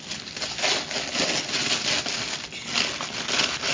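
Black tissue paper crinkling and rustling in a continuous, irregular crackle as hands unwrap a candle from it.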